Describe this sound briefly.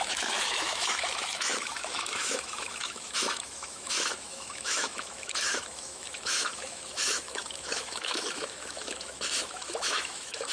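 Water splashing around a canoe, with a Deutsch Drahthaar (German wirehaired pointer) swimming close alongside.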